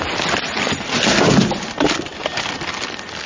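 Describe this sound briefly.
Car keys jangling.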